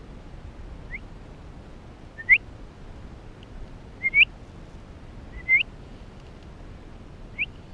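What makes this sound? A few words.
whistled chirp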